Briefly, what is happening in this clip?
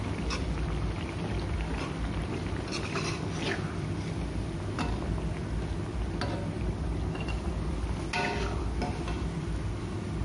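Food frying in oil in an aluminium wok, a steady sizzle, with a few sharp clinks and scrapes of a metal spatula against the wok.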